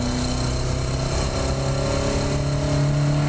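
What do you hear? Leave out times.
The four-cylinder engine of a 1992 Honda Accord fitted with individual throttle bodies, heard from inside the car while driving. Its pitch climbs and dips with the throttle.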